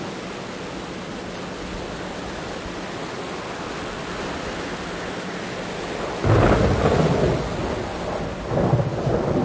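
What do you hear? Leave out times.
Thunderstorm: steady heavy rain with rolling thunder.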